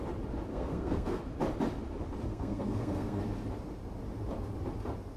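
Running sound of an Odakyu 8000 series electric train car renewed with IGBT-VVVF control: a steady rumble of wheels on rail, with a cluster of rail-joint clicks about a second in and a few more near the end.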